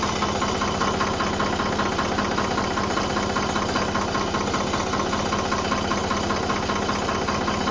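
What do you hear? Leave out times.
1975 Ford 550 backhoe's diesel engine idling steadily.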